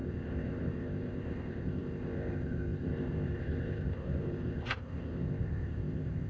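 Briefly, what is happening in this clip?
Yamaha Grizzly 700 ATV's single-cylinder engine running steadily under way, its note wavering slightly with the throttle.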